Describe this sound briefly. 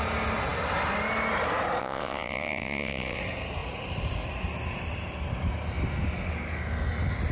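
A 1/10-scale Imex HG-P408 RC Humvee driving at speed.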